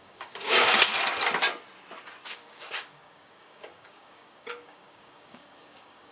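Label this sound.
tractor engine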